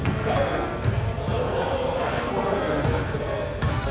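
A basketball bouncing several times on a hardwood gym floor, each bounce a sharp thud, with voices talking underneath.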